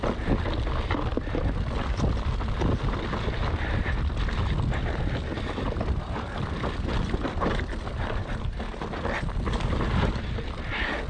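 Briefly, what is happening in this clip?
Wind buffeting the microphone of a mountain bike camera while riding downhill over a rocky trail, with the bike's tyres and frame knocking and rattling over the stones.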